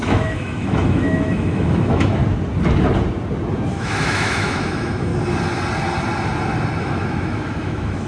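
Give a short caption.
Electric commuter train at a station platform.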